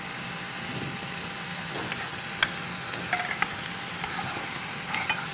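Chopped onion, green onion and garlic sizzling in oil in a frying pan over a strong flame, with a spoon stirring and scraping through them and clicking against the pan a few times.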